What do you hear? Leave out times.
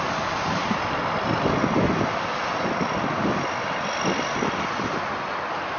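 Volvo 730 VHP motor grader's diesel engine running as the grader drives off across gravel, with wind buffeting the microphone. A faint high whine comes and goes.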